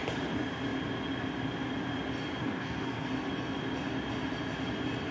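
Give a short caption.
Web-handling roller line running, a clear plastic film web travelling over its rolls: a steady mechanical whir with a few held whining tones.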